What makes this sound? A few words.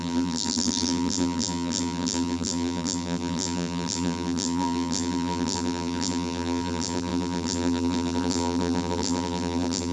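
clicking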